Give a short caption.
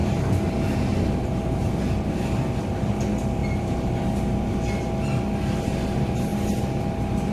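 MTR M-train heard from inside a passenger car while running between stations: a continuous rumble of wheels on rail under a steady drive tone.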